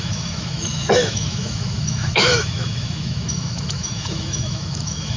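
Long-tailed macaques giving three short, harsh coughing barks: one about a second in, a louder one a moment later, and a third near the end.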